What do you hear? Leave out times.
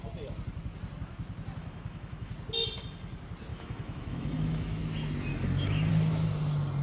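Small motorcycle engine running.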